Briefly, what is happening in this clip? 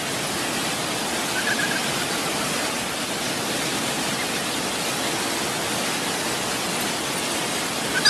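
Steady rushing of a waterfall, an even, unbroken wash of water noise.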